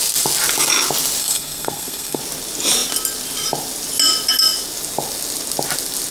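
Beef and garlic sizzling in a grill pan on a tabletop burner, with scattered small crackles. A couple of light clinks of tableware sound about four seconds in.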